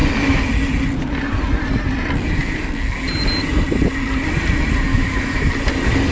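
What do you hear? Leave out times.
Mountain bike riding fast along a dirt trail: steady tyre roar and frame rattle, with wind buffeting the microphone. A faint steady whine runs underneath, and small knocks come from the trail surface.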